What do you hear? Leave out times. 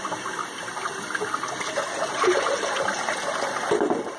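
Water sloshing and splashing as a wet dog is scrubbed by hand in a shallow bath, with a few sharper splashes along the way.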